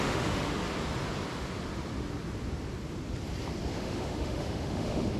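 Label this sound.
ocean surf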